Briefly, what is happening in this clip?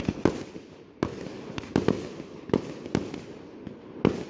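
Aerial firework shells bursting in a pyrotechnic display.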